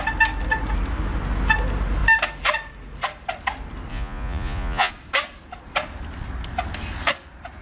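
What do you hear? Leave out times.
Trials bike hopping onto and off concrete fountain edges.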